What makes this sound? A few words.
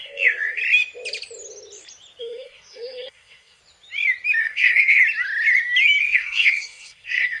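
birds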